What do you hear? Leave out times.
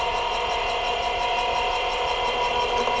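1960s Swiss Lesto Scintilla lathe switched on.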